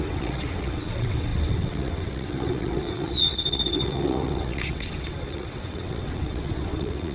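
A bird's single whistled call about two and a half seconds in: a note that glides downward, then a quick trill, over a low steady outdoor rumble.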